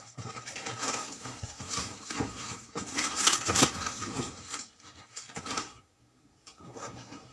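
Plastic wrapping and paper gift bags rustling and crinkling as they are handled, in an irregular run of crackles with a brief lull about two-thirds of the way through.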